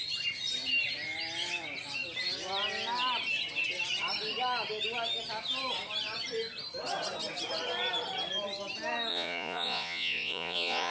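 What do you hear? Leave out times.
Several oriental magpie-robins (kacer) singing at once in competition, a dense run of fast chirps and trills.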